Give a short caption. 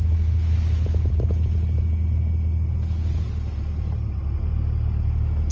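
Truck engine running, a steady low rumble heard from inside the cabin.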